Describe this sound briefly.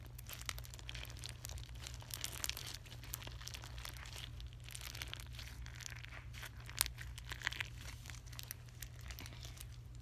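Bead-filled slime being squeezed and kneaded in the hands, giving an irregular crackling and popping as the beads squish together.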